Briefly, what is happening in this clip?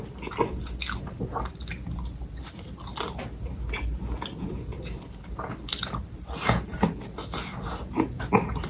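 A person chewing and biting a mouthful of nasi ambeng close to the microphone, with irregular small clicks and crunches.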